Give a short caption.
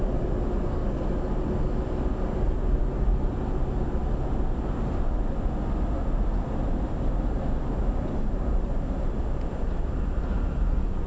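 Steady road and engine rumble heard from inside the cabin of a moving car.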